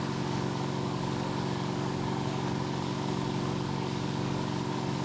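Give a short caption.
Wake boat's inboard engine running steadily at wakesurfing speed, a constant even drone over the rushing wash of the wake and spray.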